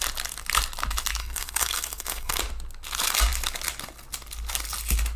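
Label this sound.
foil wrapper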